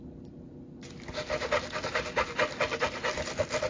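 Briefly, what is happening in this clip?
Cheese being grated on a metal box grater.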